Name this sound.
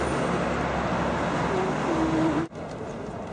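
vehicle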